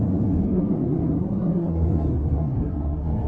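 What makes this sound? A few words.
bus engine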